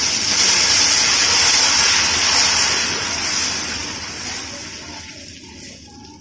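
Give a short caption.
Dosa batter sizzling on a hot dosa griddle.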